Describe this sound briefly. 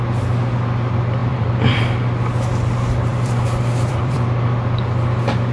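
A steady low hum.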